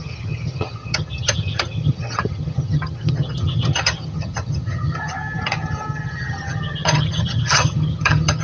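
Sharp metal clicks and clinks of a wrench on the injector fuel-line fittings of a Caterpillar D3 diesel engine, over a steady low hum. A rooster crows from about five seconds in.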